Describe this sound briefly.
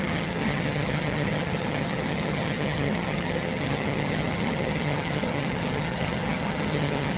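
Dettifoss, a large glacial-river waterfall, giving a steady, unbroken rush of falling water that holds the same level throughout.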